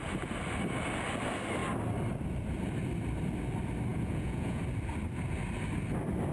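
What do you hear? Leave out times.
Freight train passing close at speed.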